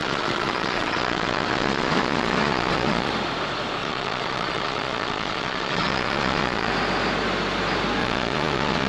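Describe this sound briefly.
Caterpillar diesel engine of an American diesel-pusher motorhome running, heard at its open rear engine bay, a sound likened to a D6 bulldozer.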